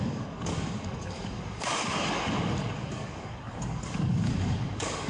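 A badminton doubles rally: sharp cracks of rackets hitting the shuttlecock, the loudest just under two seconds in, ringing in a large hall. About four seconds in comes a heavy low thud, the loudest sound, as a player dives onto the court.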